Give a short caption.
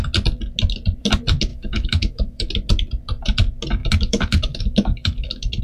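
Steady, fast typing on a stock Gamakay TK75 mechanical keyboard with Pegasus Silent Linear switches in a steel plate and dye-sub PBT Cherry-profile keycaps. The silent switches keep the keystrokes dampened, and they run on without pause.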